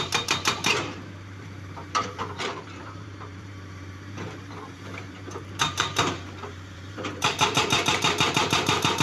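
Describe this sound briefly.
Hydraulic rock breaker on a Komatsu excavator hammering a boulder.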